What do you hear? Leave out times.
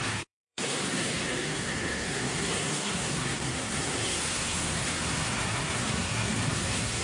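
YDM4 metre-gauge diesel locomotive idling with a steady low engine rumble.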